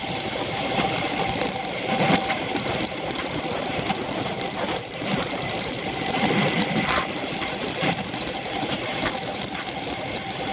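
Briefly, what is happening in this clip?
Road bike's Dura-Ace drivetrain and tyres in motion, picked up through a handlebar-mounted camera: a steady mechanical whir with a held tone and a rushing noise, broken by occasional short knocks and rattles.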